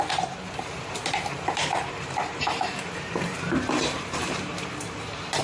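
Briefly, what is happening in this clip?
A spoon scraping and tapping against a mixer-grinder jar as ground masala paste is emptied into a pressure cooker: irregular light clicks and knocks, a few with a short metallic ring.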